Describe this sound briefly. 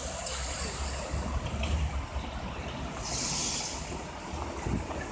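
City street traffic of cars and trucks passing, heard through a smartphone's overloaded microphone, with wind buffeting it in a steady low rumble.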